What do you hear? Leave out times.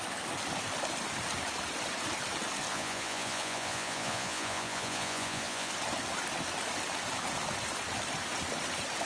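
A rocky mountain stream rushing steadily over boulders in shallow rapids.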